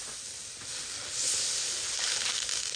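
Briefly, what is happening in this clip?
Chicken wings sizzling over charcoal in a shichirin grill as tare sauce is brushed on and drips onto the hot coals.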